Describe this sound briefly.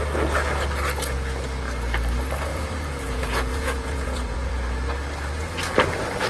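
Jeep Wrangler Unlimited engine running at low revs while it crawls up a slickrock ledge: a steady low rumble whose pitch rises and falls a little with the throttle, and scattered clicks and crunches from the tyres on rock and grit.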